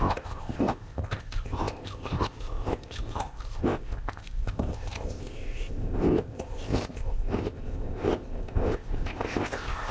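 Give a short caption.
Crushed ice crunched between the teeth close to the microphone: a dense, steady run of crisp crunches. A metal spoon scrapes and clinks through the ice in a glass bowl as more is scooped up.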